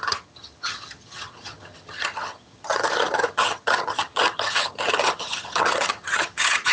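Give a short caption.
Scissors cutting through a sheet of paper.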